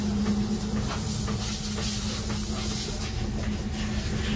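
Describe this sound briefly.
A motor running steadily with a constant, unchanging hum.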